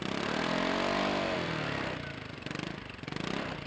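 Vespa GTS single-cylinder four-stroke engine running through an SIP Pordoi racing exhaust, revved at standstill with the rear wheel spinning. The revs rise and fall once over about two seconds, then come a shorter blip near the end.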